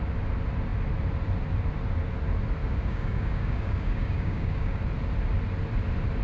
XinShou Park, Taipei City - in the Park
Environmental sounds, Traffic Sound, Birds
Zhongshan District, Taipei City, Taiwan, April 2014